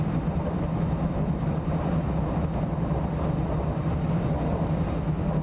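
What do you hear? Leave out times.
Inside a moving NJ Transit commuter train car at speed: a steady rumble of wheels on rail with a low hum. A faint high whine comes and goes.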